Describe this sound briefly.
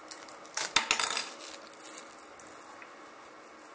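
Handling noise from a switched-off Wahl Home Pro Basic hair clipper.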